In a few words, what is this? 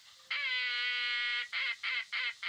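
duck call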